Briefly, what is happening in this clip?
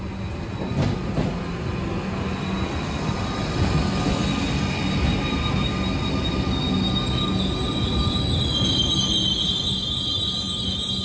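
Comeng electric suburban train running into a station platform close by: wheels and running gear rumbling and growing louder.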